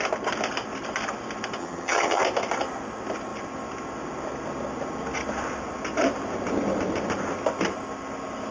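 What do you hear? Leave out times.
Scattered clicks and knocks of vintage Numechron flip clocks being picked up and moved off a glass-topped desk.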